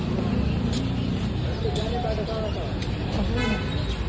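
Street traffic noise with people talking, and a short high-pitched vehicle horn toot near the end.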